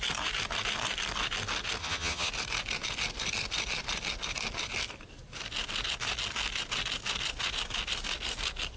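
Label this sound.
wood on stone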